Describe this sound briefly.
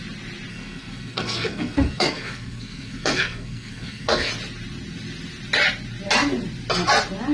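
A metal ladle stirs and scrapes in a wok of frying bitter melon, egg and tuna over a low, steady sizzle.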